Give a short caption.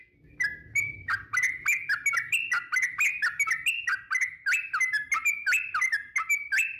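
Yellow-vented bulbul singing loudly up close: bouts of rapid, bubbly chattering notes broken by short pauses.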